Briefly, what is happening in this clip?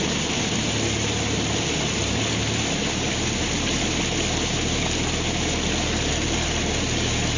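Steady rushing noise of flowing water, with a low steady hum underneath.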